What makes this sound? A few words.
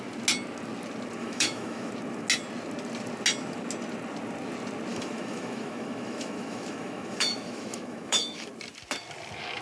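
hammer on anvil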